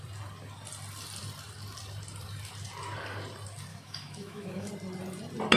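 Hot oil sizzling steadily as spoonfuls of lentil batter deep-fry in a pan. Near the end, a sudden loud clatter of a utensil against the pan.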